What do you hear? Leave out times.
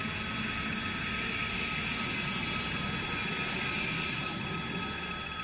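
Railway crossing warning bell ringing continuously on one steady pitch.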